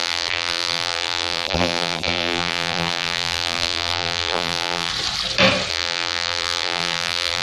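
Minced meat in tomato sauce sizzling in a frying pan while being stirred with a wooden spatula. A soft steady sizzle runs under several scrapes and knocks of the spatula against the pan, the loudest right at the start and about one and a half and five and a half seconds in.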